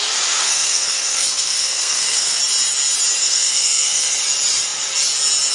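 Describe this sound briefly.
Angle grinder with a cutoff wheel cutting through shopping-cart metal tubing: a harsh, loud grinding hiss.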